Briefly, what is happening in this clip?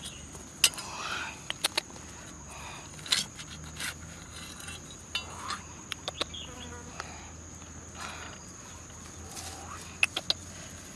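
Steady high-pitched drone of insects, crickets, running throughout.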